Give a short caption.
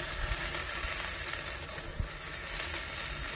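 A thick marbled steak sizzling on a hot grill grate over charcoal.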